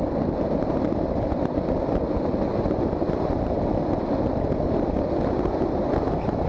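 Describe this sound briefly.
Steady wind rushing over the microphone of a camera mounted outside a moving car, with the car's driving noise underneath.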